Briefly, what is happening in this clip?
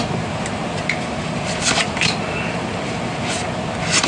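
Pokémon trading cards being flipped through one by one, each card slid from the front of the stack to the back.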